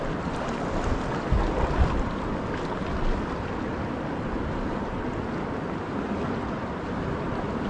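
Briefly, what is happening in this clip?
River water rushing steadily over rocks, with the South Platte running slightly high.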